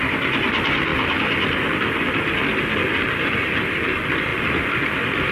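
A steam-hauled goods train of covered vans passing at speed: steady wheel and rail running noise that cuts off suddenly near the end.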